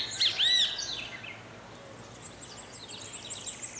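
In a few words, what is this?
great kiskadee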